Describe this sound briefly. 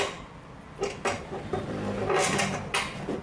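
Metal clinking, tapping and knocking as a lock and its mounting nut are handled and fitted into the panel of a box.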